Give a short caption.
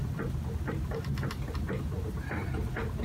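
Computer keyboard being typed on.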